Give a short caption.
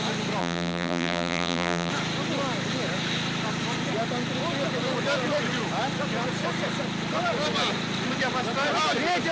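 Many voices of the recovery crew overlapping in a jumble of talk and calls, over a steady low engine hum.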